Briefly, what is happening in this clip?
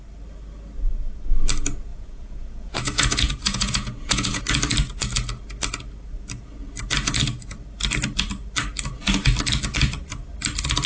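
Typing on a computer keyboard: bursts of quick keystrokes broken by short pauses.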